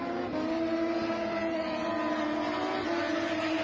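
MotoGP racing motorcycle engines running at high revs as the bikes approach along the track, with a shift in engine pitch about half a second in and again about three seconds in.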